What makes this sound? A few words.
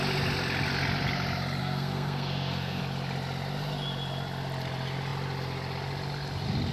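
tractor engine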